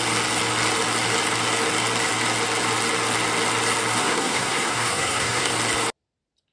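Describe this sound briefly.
Belt sander running steadily with the knife's wooden handle scales held against the belt.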